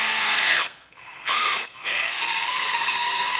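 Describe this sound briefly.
Cordless drill's motor whining at low speed as it drills and taps a thread into a plastic waste pipe.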